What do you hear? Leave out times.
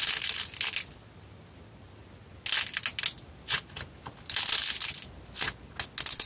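Hardened clay sculpture being squeezed and broken apart by hand, crackling and crunching as it cracks. A few faint clicks come first.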